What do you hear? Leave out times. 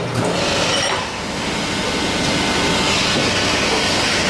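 Injection molding machine running with a steady mechanical drone and a few faint steady tones.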